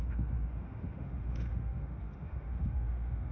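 Steady low rumble of a boat engine running on the water.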